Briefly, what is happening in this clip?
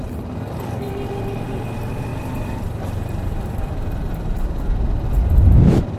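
City street traffic heard from a moving vehicle: a steady engine and road rumble with a faint high whine throughout.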